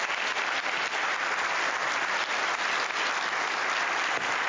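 A large audience applauding, loud and steady.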